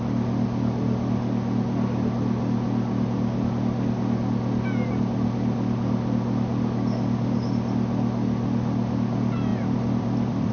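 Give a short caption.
Young kitten meowing in a wire crate, a handful of short high meows scattered through, typical of a cat crying at being left alone after a spay. Under them runs a steady low hum.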